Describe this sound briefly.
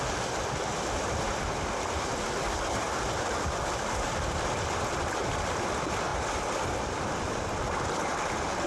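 Sea waves breaking and washing over a rocky shore in a steady surf.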